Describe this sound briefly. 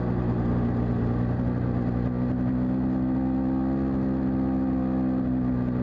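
Engine and propeller of an Extra 300 RC aerobatic plane, heard through a camera mounted on the plane, running hard. The pitch dips and recovers early on, holds steady.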